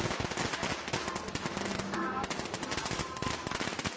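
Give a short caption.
A long string of firecrackers going off, a rapid, continuous crackle of small bangs.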